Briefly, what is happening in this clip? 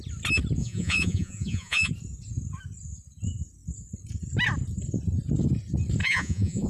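Female francolin (teetar) calling.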